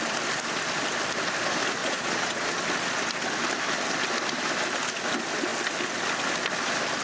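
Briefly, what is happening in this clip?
Churning, aerated water in a fish-transport tank full of trout.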